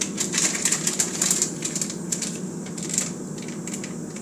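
Plastic bag of shredded taco blend cheese crinkling and crackling in quick irregular clicks as its zip seal is pressed to close it, over a steady low hum.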